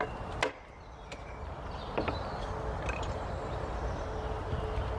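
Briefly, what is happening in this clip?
Wood being chopped: a few scattered sharp strikes.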